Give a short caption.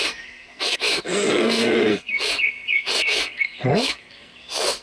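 A long, deep animal call.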